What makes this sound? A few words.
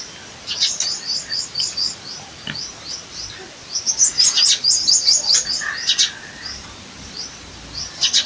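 bird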